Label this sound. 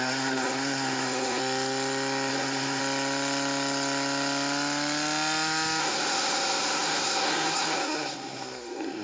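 fire pump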